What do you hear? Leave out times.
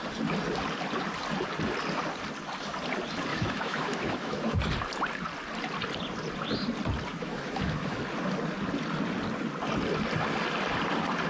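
Steady wind and sea ambience on a rocky foreshore. A few dull bumps on the microphone stand out.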